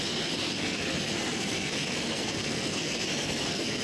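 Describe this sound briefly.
Railway ballast cleaning machine working on the track: a loud, steady, dense mechanical clatter, with crushed-stone ballast rattling as it spills from the machine's chute.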